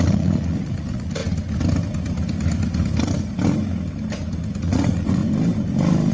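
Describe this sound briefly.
Several motorcycle engines idling together, swelling briefly a few times as throttles are blipped.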